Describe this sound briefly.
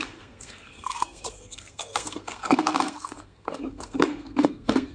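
Hard ice chunks being bitten and chewed.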